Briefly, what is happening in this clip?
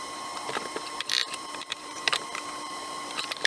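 Workshop handling sounds from assembling a plywood cabinet: many scattered knocks and clicks of panels and tools, with a couple of sharper, louder knocks, over a steady background hum.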